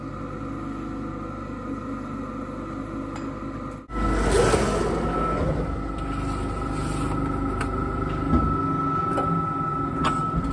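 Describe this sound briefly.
Amada APX 103 CNC press brake running with a steady hum and whine, stepping through a run of small bends in thin aluminium sheet.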